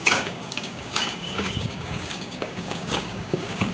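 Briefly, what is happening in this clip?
Paper and cardboard packaging being torn open and handled: irregular rips, rustles and scrapes of kraft paper and card.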